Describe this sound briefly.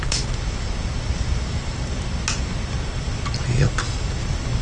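Sharp clicks and taps of small hard parts being handled inside an opened netbook: four in all.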